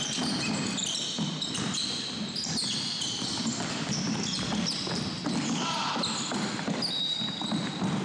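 Basketball game: many short, high sneaker squeaks on the wooden court, mixed with the thud of the ball bouncing and players' running feet.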